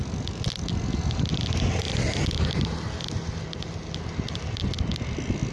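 Riding a bicycle on a paved road: a steady low wind rumble on the microphone, with scattered light clicks and rattles from the bike.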